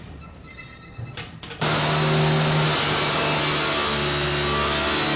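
Angle grinder cutting through a steel bulkhead plate to open a companionway, starting abruptly about two seconds in and then running as a steady grinding whine. Before it, only a few faint knocks.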